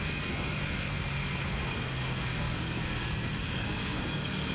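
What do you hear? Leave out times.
Sport motorcycle riding at speed on a racetrack: the engine runs at a fairly steady pitch that drifts slowly up and down, under a steady rush of wind on the fairing-mounted camera.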